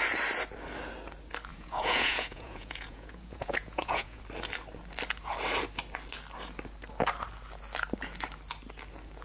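Close-miked mouth sounds of eating a soft cream dessert with a spoon: many short wet smacks and clicks. Two louder rushing bursts come about half a second and two seconds in.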